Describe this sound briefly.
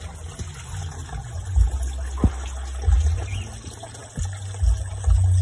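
Soft water sloshing and stirring as hands feel through a shallow stream pool.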